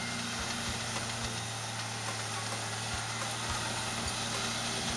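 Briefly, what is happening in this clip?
Diesel engines of a crawler loader and a Bobcat S300 skid-steer loader running steadily as they push and spread dirt, with irregular knocks and clanks throughout.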